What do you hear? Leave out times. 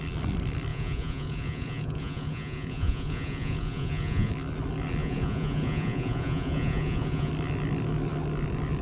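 Small Mercury outboard motor running steadily at trolling speed: an even, unbroken drone with a thin high tone held above it.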